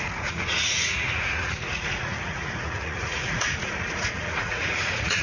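Steady noise inside a fast passenger boat's cabin as it runs through rough seas of about two-metre waves: engine drone and water rushing against the hull, with a few sharp knocks and rattles.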